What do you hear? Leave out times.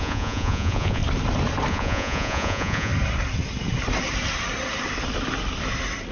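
Wind rushing over the camera microphone and mountain bike tyres rolling fast over a dirt trail, with a few sharp knocks and rattles from the bike over bumps.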